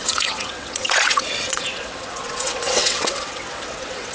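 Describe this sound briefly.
Hands working in wet mud and muddy water: irregular squelches, slaps and small splashes.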